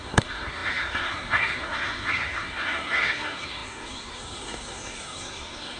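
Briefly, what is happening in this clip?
Scaled chachalacas calling: harsh, raspy phrases of rapidly repeated notes in about five bouts with pauses between.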